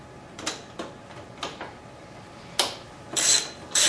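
Ratchet wrench clicking as the bolts on a Honda CX500's thermostat housing are worked loose: a few scattered single clicks at first, then louder, quicker strokes near the end.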